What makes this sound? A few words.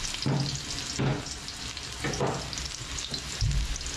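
frying food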